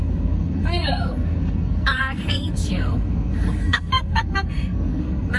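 Steady low road and engine rumble inside a car cabin, under women's voices singing and vocalizing in short, unworded phrases. About half a second in there is a sliding sung note, and a run of short, quick vocal bursts comes near the end.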